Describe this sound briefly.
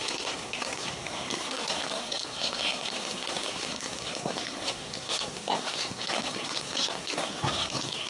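Several cats chewing raw fish and crunching fish bones: a run of irregular sharp crunches and clicks.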